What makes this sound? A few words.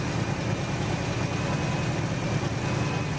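car engine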